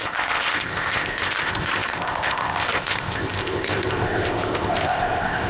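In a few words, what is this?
paper wrapper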